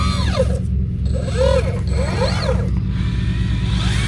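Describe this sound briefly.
Radio-controlled model Cat machine working.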